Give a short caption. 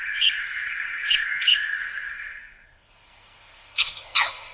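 Barn owl screeching.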